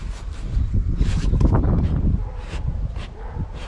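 Wind rumbling on the microphone, with a series of light knocks and rustles as a hand works the round hatch cover of a plastic kayak's rear dry-storage compartment.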